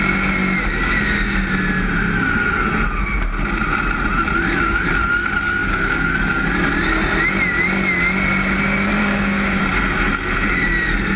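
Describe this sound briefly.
Dirt-track race car's engine, heard loud from inside the cockpit under racing load.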